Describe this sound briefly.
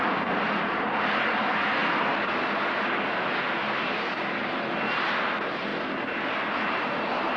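Hawker Siddeley Harrier's Rolls-Royce Pegasus jet engine, a loud, steady jet roar.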